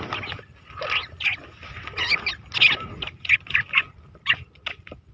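Field rat caught in a wire cage trap squeaking, a string of short sharp squeaks at irregular intervals.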